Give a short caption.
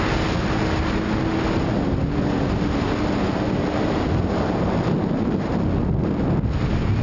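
Sea-Doo personal watercraft running at speed on open water: wind buffeting the microphone and hissing jet spray, with the engine's steady note faintly underneath.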